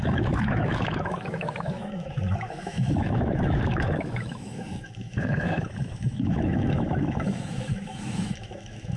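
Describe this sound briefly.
Underwater breathing through a scuba regulator.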